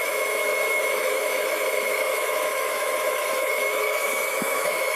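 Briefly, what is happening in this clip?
Small benchtop metal lathe running while a drill bit in the tailstock chuck bores lengthwise into a wooden dowel.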